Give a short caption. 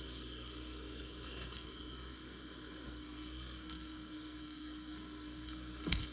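Bobcat E35 mini excavator's diesel engine running with a steady hum while the arm lifts and balances a long pine log. Scattered sharp clicks and cracks.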